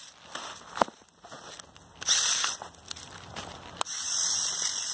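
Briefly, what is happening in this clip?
Two Lego Technic buggy motors whining at high pitch as they drive the RC snowmobile's plastic tracks, with a rapid clicking and clatter from the tracks; the whine stops and starts several times as it is throttled on and off.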